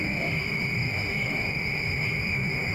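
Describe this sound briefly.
Insects chirping.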